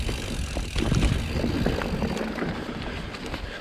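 Mountain bike rolling down a dirt singletrack: a steady rumble of the tyres on the trail, with the bike rattling and clicking over bumps, loudest about a second in.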